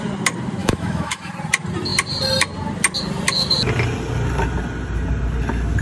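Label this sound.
hammer on stone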